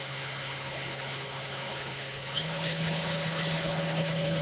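Small electric motor spinning a propeller on a thrust-test stand, running with a steady motor tone; a little past halfway the pitch steps up as the motor speeds up.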